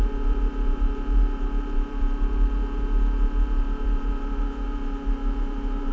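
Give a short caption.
Steady electrical hum made of several held tones, some wavering slowly in pitch, over an uneven low rumble.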